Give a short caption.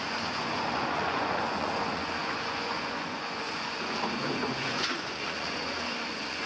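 Caterpillar 340F excavator at work: its Cat C9.3 ACERT diesel engine runs steadily under load with its hydraulics. The bucket breaks down brick and concrete walls, with a few sharp knocks.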